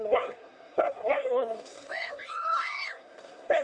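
Dogs barking at a cobra they are attacking. Several short sharp barks come near the start, about a second in and near the end, with a run of high yelps that rise and fall in the middle.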